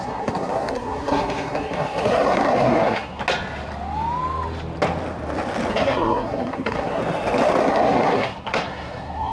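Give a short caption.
Skateboard wheels rolling over rough concrete, broken by several sharp cracks of the board popping and slapping down on landings and bails.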